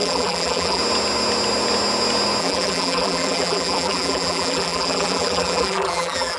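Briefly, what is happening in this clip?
Motor of a 400-watt Bosch Compact Kitchen Machine beating eggs and vanilla into creamed butter and sugar.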